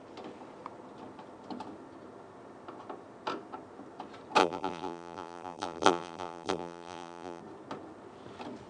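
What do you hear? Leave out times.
Screwdriver tightening the screws that hold a motherboard to the metal standoffs of a PC case: repeated bursts of small clicking and rattling with short pauses between them.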